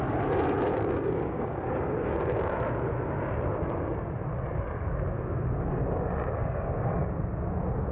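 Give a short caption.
The single afterburning turbofan of an F-35A Lightning II fighter, making a low pass.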